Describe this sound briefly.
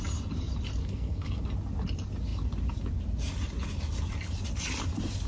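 A man chewing a mouthful of sandwich, with soft crinkles and scrapes of a paper food wrapper, over a steady low hum.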